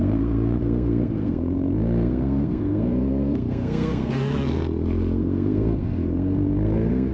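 KTM EXC-R 530's single-cylinder four-stroke engine running under load, the revs rising and falling over and over as the throttle is worked.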